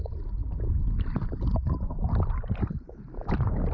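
Sea waves sloshing and churning over a camera held at and just under the surface, gurgling with bubbles, with many sharp clicks and knocks.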